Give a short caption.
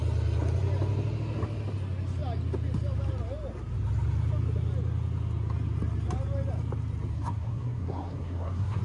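Lifted off-road Jeep on big tyres crawling up a rock trail, its engine running under load and revving up and down. The sound grows louder as the Jeep comes close.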